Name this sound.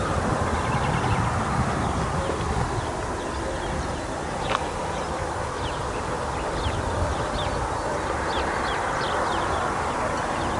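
bird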